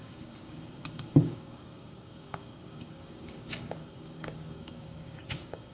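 Screwdriver tip clicking and scraping against the rubber vent caps and plastic lid of a sealed lead-acid battery as the caps are pried at. The clicks are irregular and separate, with the loudest about one and a half, three and a half and five and a half seconds in.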